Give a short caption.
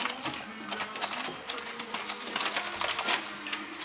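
Newspaper lining rustling and crackling irregularly under toy terrier puppies' paws as they scramble about.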